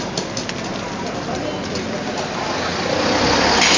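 Outdoor street background noise that swells gradually, likely a vehicle passing on the road. A few faint clicks come in the first second, and a brief hiss comes just before the end.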